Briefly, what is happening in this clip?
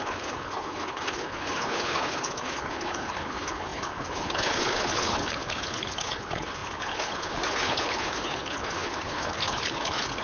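Miniature concrete mixer's drum turning on its small electric motor and gear, with wet concrete churning and sliding out of the drum.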